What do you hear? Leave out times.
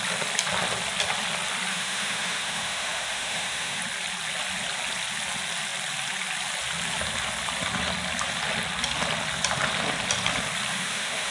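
Potato-and-corn-starch sticks deep-frying in hot oil: a steady sizzle.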